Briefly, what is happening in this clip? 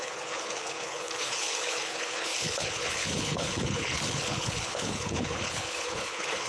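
Diced vegetables sizzling in a stainless steel pot while a wooden spatula stirs them, with scattered knocks of the spatula on the pot.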